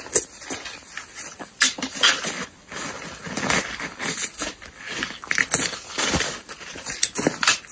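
Hikers' footsteps crunching on a snowy trail, an uneven run of short crunches, roughly one or two a second.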